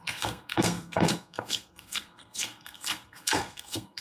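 Fingers poking and squishing fluffy shaving-cream slime in a plastic bowl: a quick, irregular series of short squishes, about two or three a second.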